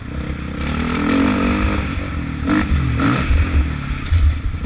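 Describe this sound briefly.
Motocross bike engine revving up and down repeatedly as it is ridden around a dirt track, heard from a helmet-mounted camera, with occasional sharp knocks and clatter.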